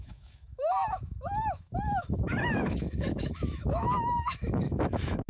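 A woman shouting a string of about six high, excited whoops, each rising and falling in pitch, the last one held longer. Wind rumbles on the microphone underneath from about one and a half seconds in.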